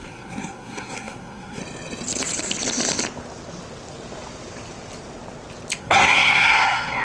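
Loud, wet eating and drinking noises. Short slurping and chewing bursts come first, with a longer, louder one about two seconds in. A sudden burst about five and a half seconds in is the loudest, and it fades out over about a second.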